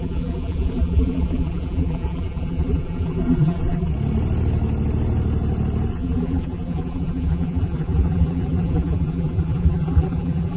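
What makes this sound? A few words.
diesel truck engine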